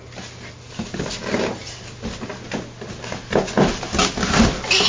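Irregular soft thumps and patter of a toddler moving and bouncing on the vinyl floor of an inflatable bounce house, getting louder about three and a half seconds in.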